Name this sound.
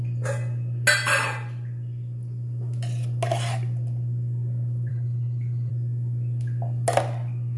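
pouring, dishes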